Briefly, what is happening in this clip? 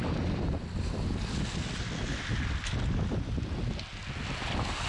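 Heavy wind noise buffeting the microphone.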